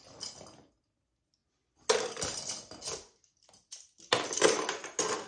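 Toiletry items being handled and sorted by hand: bursts of rustling and clattering, after about a second of dead silence near the start.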